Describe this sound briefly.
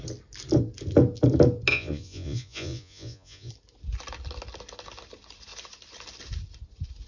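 A metal fork mashing avocado against a ceramic plate.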